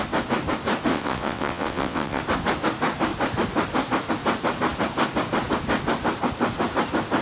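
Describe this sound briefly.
Steam locomotive working hard, its exhaust beating in a steady rhythm with train running noise underneath.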